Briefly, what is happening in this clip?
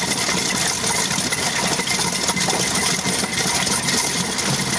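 Brokk demolition machine's hydraulic tool breaking up the refractory lining of a blast furnace trough, a loud, steady, continuous machine noise with a constant hum underneath.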